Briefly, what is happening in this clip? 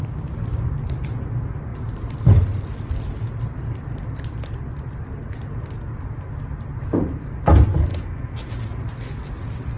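Plastic-wrapped cosmetic bottles being handled and set down on a table.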